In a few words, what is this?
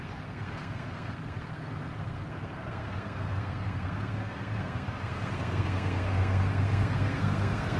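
truck engine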